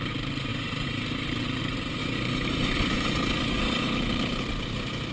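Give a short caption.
Dirt bike engine running steadily as the bike rides along a rocky off-road trail.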